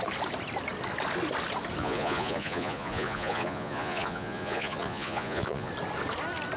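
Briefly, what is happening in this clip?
Oars of a small rowboat working the water, with knocks and splashes at the strokes and water moving along the hull.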